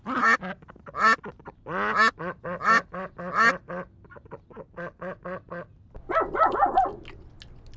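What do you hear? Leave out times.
A run of farm animal calls.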